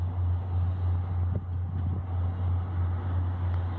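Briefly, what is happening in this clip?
Steady low drone of a diesel train engine running.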